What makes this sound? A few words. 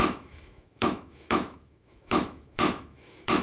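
forging hammer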